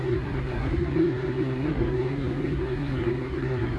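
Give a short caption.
Airliner cabin noise while taxiing: a steady rumble and hiss from the idling jet engines and cabin air, with a constant mid-pitched hum.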